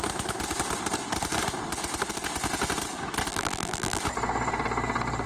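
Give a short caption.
Mil Mi-8-family military transport helicopter flying low overhead: a steady turbine and rotor hum.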